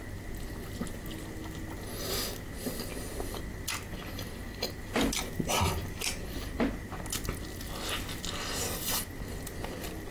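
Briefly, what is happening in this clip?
A person biting and chewing crispy fried chicken (KFC Hot & Crispy): irregular crunches of the breading with chewing in between.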